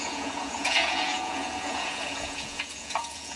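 Hot liquid bubbling and hissing steadily in a large iron kadai as small candy pieces cook in it.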